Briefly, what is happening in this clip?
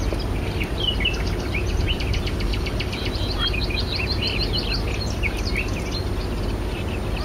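Small birds singing and calling in a wetland chorus, a continuous mix of overlapping chirps and rattling trills, over a low steady background hum.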